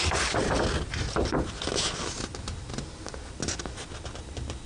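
Pages of a glossy paper brochure being turned by hand: a swish as the page turns at the start, then crinkling and a few soft paper taps that thin out over the next few seconds.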